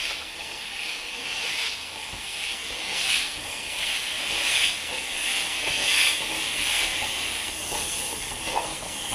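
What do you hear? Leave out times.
Steam locomotive, an LNER Gresley K4, pulling away slowly.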